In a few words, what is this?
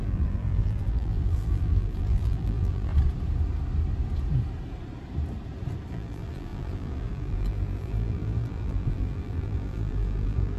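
car interior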